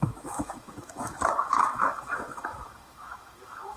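A dog chewing and crunching a treat: a string of small, quick clicks, loudest a little under two seconds in, and dying away near the end.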